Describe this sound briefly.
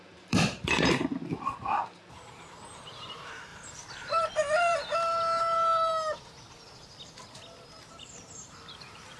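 Large kitchen knives cutting and chopping raw chicken on wooden chopping boards, in sharp knocks and taps.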